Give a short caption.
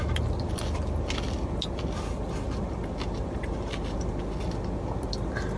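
Close-up crunching and chewing of a raw carrot stick: scattered crisp crunches and mouth sounds.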